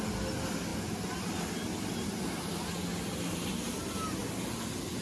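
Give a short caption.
Jet ski engines running steadily to drive flyboard water jets: a continuous engine drone mixed with the rush of water spray.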